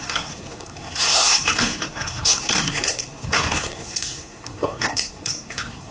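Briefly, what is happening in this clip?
Nylon cable tie being ratcheted tight, its teeth clicking through the head in several short bursts of rapid clicks, mixed with rustling and light knocks from hands working among the wiring.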